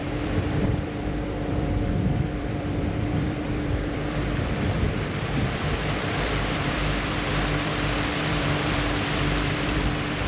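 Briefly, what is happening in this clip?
Passenger ferry's engine droning steadily with a held humming tone, mixed with the wash of its wake and wind buffeting the microphone.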